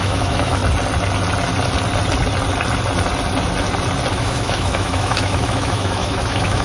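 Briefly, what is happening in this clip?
Bitter gourd and beef stew simmering in a pan.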